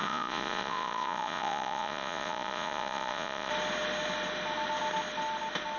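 Radio static: a steady hiss with whistling tones gliding in pitch, one falling and one rising, that settles into a steady whistle. Over it, a higher tone beeps on and off in short and long pulses.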